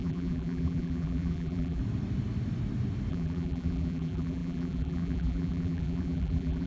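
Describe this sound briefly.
Boeing 757-200 airliner's jet engines and airflow heard inside the cabin over the wing: a steady low rumble on approach, unchanging throughout.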